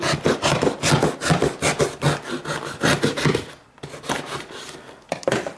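Folding knife blade sawing through packing tape and cardboard along a shipping box's edge in quick rasping strokes that ease off about three and a half seconds in. A couple of knocks come near the end.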